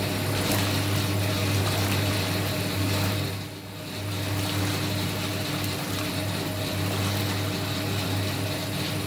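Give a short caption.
Vintage Hoover 1321A single-tub washing machine switched on and running its pulsator: a steady low electric motor hum over hot soapy water churning and sloshing in the tub.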